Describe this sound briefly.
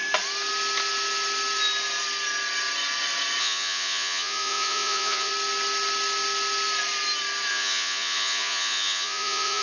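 Benchtop table saw running with a high motor whine and blade hiss while it cuts wood, its pitch dropping and recovering several times as the blade takes load.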